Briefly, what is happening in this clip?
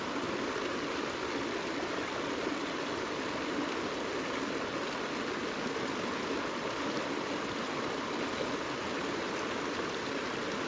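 Mountain stream rushing steadily, a continuous churning of water.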